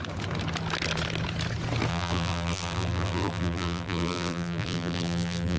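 A dog eating food from a hand on beach pebbles: scattered small clicks and crunches of chewing and stones shifting under its paws, over a steady low hum.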